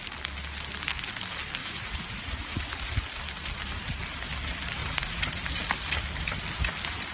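Heavy snowfall pattering on the rider and the phone: a steady hiss with many small, irregular ticks over a low rumble of wind on the microphone.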